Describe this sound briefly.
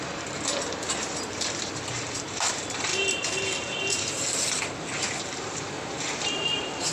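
A spoon stirring thick sago-and-potato vada batter in a stainless steel bowl: soft squelching with irregular clicks and scrapes of the spoon against the steel.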